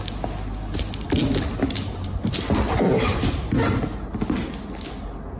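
Cardboard box being handled and turned: a few sharp knocks against the cardboard and a short scraping rustle about two and a half seconds in.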